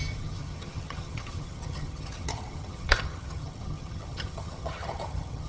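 A pitch pipe sounds one steady note that stops under half a second in, giving the starting pitch. It is followed by scattered sharp clicks over a low room hum, the loudest about three seconds in.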